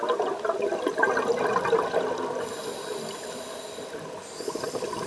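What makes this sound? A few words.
scuba bubbles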